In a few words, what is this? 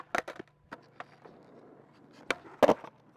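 skateboard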